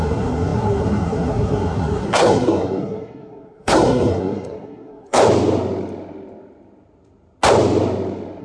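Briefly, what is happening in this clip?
Springfield Armory Saint Edge PDW AR pistol firing .223 rounds semi-automatically in an indoor range.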